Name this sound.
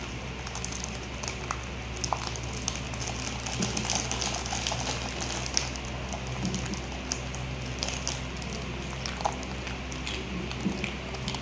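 noodle packet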